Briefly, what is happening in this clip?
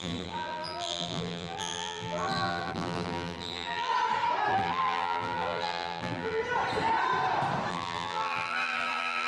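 A basketball being dribbled on a hardwood gym floor amid voices.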